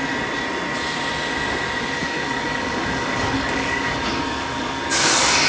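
London Underground 1973 Stock tube train standing at the platform with its doors closing, equipment humming steadily. About five seconds in, a loud hiss begins as the train readies to pull out.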